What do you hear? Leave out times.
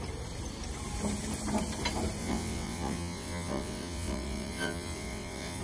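Hunslet-built narrow-gauge steam locomotive hissing steam as it runs slowly alongside, with a low rumble.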